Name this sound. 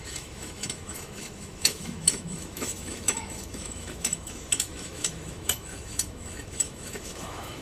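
knife scraping wood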